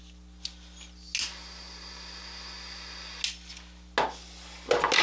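Butane torch lighter clicked on, its jet flame hissing faintly for about two seconds while it singes the end of a fabric wire loom, then clicked off. A few more clicks and knocks follow, the loudest near the end.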